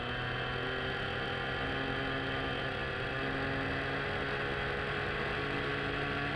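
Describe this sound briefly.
Novarossi .57 nitro engine of an RC helicopter running up on the ground with the rotor spinning.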